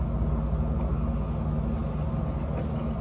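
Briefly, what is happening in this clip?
Steady low machine hum, even throughout, with a few faint clicks.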